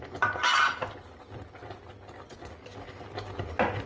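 A metal spoon clatters loudly against a container for about half a second, then knocks twice against the cooking pan near the end, as a spoonful of ghee is scooped and added to the thickening banana-and-jaggery mixture.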